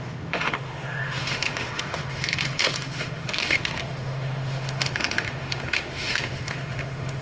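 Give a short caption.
Crinkling and crackling of a small clear plastic parts bag being handled and unwrapped, in irregular sharp bursts, over a steady low hum.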